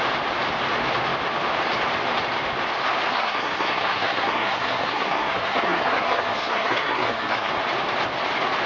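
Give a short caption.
Flash-flood water rushing past in a steady, loud, unbroken rush.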